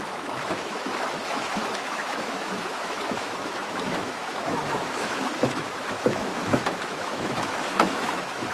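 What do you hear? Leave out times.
Fast river water rushing and splashing around a rowed drift boat running through rough water.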